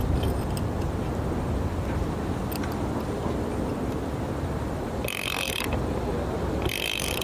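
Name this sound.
drill, ratchet wrench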